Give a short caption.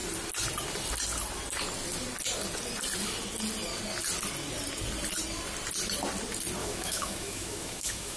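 A person chewing and eating puri and potato fry by hand.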